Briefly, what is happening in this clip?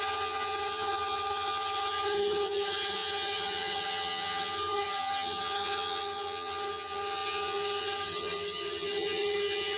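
CNC router spindle milling a metal plate with an end mill: a steady high-pitched machining whine with a hiss over it, running on without a break.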